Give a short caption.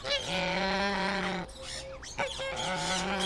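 Indian peafowl giving two long calls, each held at a steady pitch.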